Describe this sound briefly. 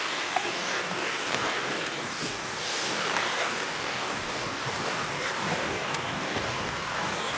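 Small waves lapping and washing onto a sandy shoreline.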